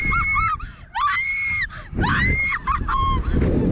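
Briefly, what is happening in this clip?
Two girls screaming on a Slingshot ride as it launches them into the air.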